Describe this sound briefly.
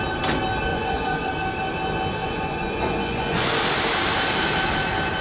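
Keihan 8000-series electric train standing at an underground platform.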